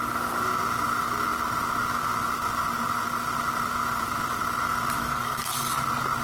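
Steady background hum, with a brief crunch about five and a half seconds in as a piece of cheddar cheese flavored popcorn is bitten.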